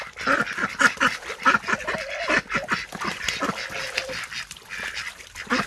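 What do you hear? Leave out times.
A flock of domestic ducks quacking and chattering almost without a break.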